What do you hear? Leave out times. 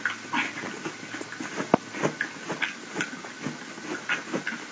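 Small dog in a convulsive seizure in its padded bed: faint, irregular clicking and scuffling from its convulsions.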